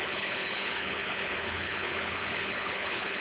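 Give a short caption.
A Clairol DryGuy 1000-watt handheld hair dryer running steadily on its hot setting, a loud rush of air with a steady high-pitched whine. It is being used as a heat gun to shrink a new plastic wrap onto a lithium-ion vape battery.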